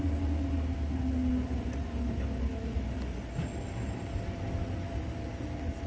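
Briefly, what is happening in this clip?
Electric commuter train heard from inside its cab while running: a steady rumble of wheels on rail with a motor and gear hum whose pitch slowly falls as the train slows.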